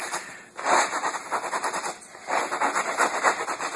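Shoe sole scraping and grinding kitty litter into an oil spot on a concrete floor, in gritty back-and-forth rubbing strokes of about a second each. The litter is being worked in to soak up the oil.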